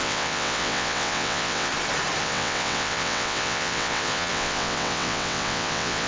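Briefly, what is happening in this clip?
Mountain creek rushing in a steady, unbroken wash as it sheets down over a smooth bare rock slab.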